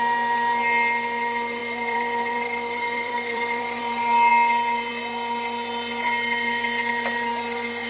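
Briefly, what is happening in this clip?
CNC router spindle running at high speed, a steady whine, while its cutter mills aluminium.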